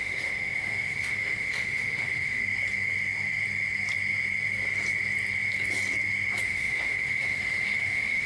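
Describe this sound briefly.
A steady high-pitched whine runs throughout, with scattered short wet clicks and smacks of a person eating noodles by hand.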